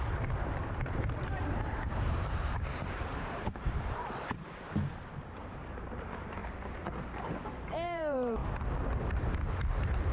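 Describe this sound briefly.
Hockey skates carving and scraping on ice, with frequent sharp knocks of a stick blade on the puck, picked up by a helmet camera.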